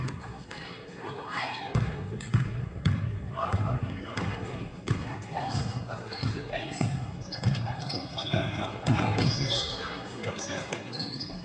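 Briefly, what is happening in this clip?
Basketball bouncing on a hardwood gym floor during play, with spectators' and players' voices echoing in the hall.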